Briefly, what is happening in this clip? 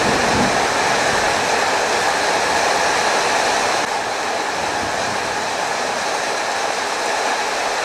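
Steady rushing storm noise of heavy rain and wind.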